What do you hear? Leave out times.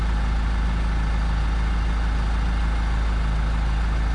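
A telehandler's engine running under load as its boom lifts a heavy framed wall.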